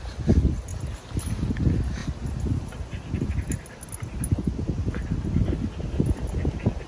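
A dog panting and moving about on grass: soft, irregular low puffs and thumps, several a second.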